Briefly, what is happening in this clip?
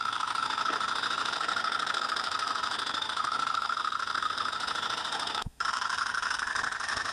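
Pop-pop steam toy boat running, its candle-heated boiler giving a rapid, even putt-putt.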